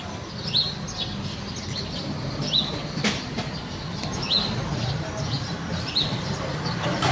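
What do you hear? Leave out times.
Small birds chirping.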